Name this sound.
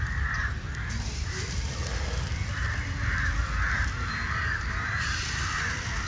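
crow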